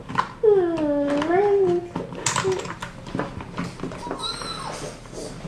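A young child's drawn-out vocal sound, dipping then rising in pitch, about half a second in. Then small clicks and taps of plastic toy eggs and playset pieces being squeezed and handled.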